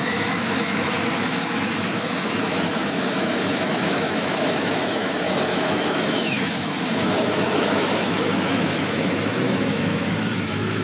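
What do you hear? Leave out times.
Gas turbine engine of an MTT Y2K turbine superbike, a Rolls-Royce Allison 250 helicopter turboshaft, running with the bike held stationary.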